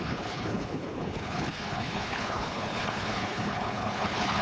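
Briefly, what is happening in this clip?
John Deere 7950 self-propelled forage harvester working flat out, chopping maize: a steady heavy engine drone with a constant whine from the chopping and blowing machinery on top.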